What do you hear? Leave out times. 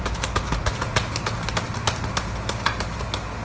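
Tarot cards being shuffled and handled: a run of soft, irregular clicks and snaps.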